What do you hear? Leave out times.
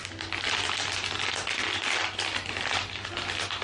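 Plastic blind-box bag crinkling and crackling as it is torn open and handled by hand.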